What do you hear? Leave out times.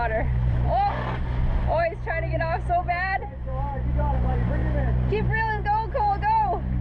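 Sailing catamaran motoring under way: a steady engine hum with water rushing past the hulls.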